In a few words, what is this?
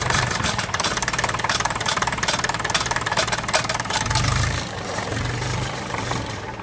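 tractor engine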